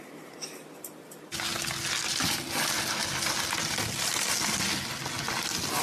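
Plastic bubble wrap crinkling and crackling with many sharp clicks as a chihuahua wriggles through a tube of it. It starts suddenly about one and a half seconds in.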